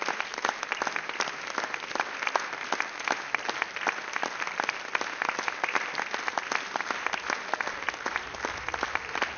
R4 00381 FR Applause
Applause recorded in a medium sized theatre hall located in Nanterre (suburb of Paris, France). At the end of the file, applause stop and people start to leave the hall while chatting.
Recorded in December 2022 with a Centrance MixerFace R4R and PivoMic PM1 in AB position.
Fade in/out applied in Audacity.
indoor, hall, clap, auditorium, cheer, hand-clapping, atmosphere, ambience, people, field-recording, hands, Nanterre, wide, show, cheering, crowd, theatre, audience, medium-sized-room, large, claps, enthusiastic, voices, applause, applauding, concert, France, applaud, clapping